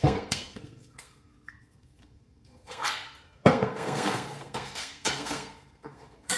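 Clattering and sharp knocks of a sheet of 16-gauge steel and hand tools being handled and set down on a bench, a few separate hits with short rustling noises between them; the sharpest knock comes about three and a half seconds in.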